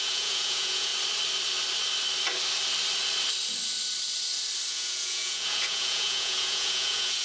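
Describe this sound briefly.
Burr King Model 760 electric belt grinder running, with a steel lawn-mower blade held in its blade-sharpening attachment and ground against the abrasive belt in repeated passes.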